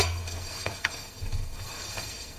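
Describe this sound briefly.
Light handling noises of small parts and tools on a workbench.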